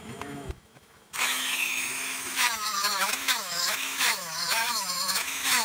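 Small handheld electric rotary tool starting up about one and a half seconds in and running with a high buzzing whine. Its pitch dips and recovers again and again as the bit cuts tread grooves into the rim of a wooden wheel.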